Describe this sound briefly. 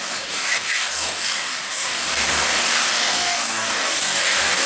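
Isuzu Giga trucks' diesel engines pulling up a steep hill under heavy load.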